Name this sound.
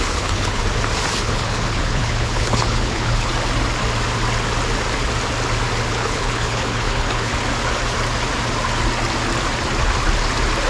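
stream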